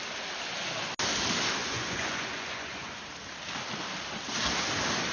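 Ocean waves washing ashore, a steady surf noise that swells twice as waves break. About half a second in there is a brief dropout in the sound.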